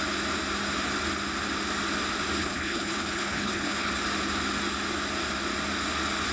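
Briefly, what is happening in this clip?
Jet engine and rushing airflow of a T-33 jet trainer in flight, heard inside the cockpit as a loud, steady noise with a constant low hum underneath.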